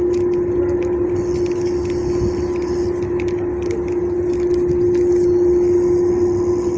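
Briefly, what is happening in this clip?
A steady mechanical hum holding one constant pitch, over low rumbling noise.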